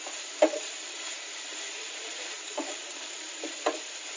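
Pork pieces and garlic sizzling in a non-stick frying pan, the small amount of added water nearly cooked off so the meat is frying. A wooden spatula stirs and scrapes the pan about four times, the loudest stroke under a second in.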